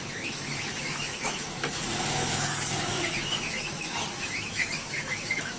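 Short, high bird chirps, several in quick succession in the second half, over a low steady hum and the soft stirring of a wooden spatula in coconut milk heating in a metal wok.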